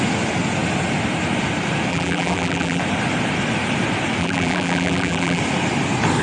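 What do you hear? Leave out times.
Swollen floodwater and a waterfall in spate rushing.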